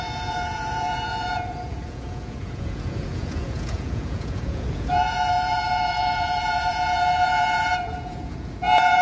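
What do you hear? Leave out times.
Two-tone horn of an Indian Railways diesel locomotive sounding three long blasts as the train approaches the crossing, the third the loudest and ending abruptly, over a low rumble.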